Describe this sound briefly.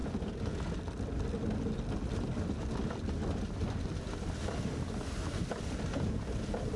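A truck driving along a dirt road, heard from inside the cab: a steady low rumble of engine and tyre noise.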